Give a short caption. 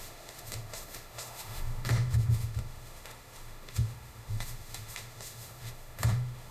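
Football trading cards being flipped through in the hands.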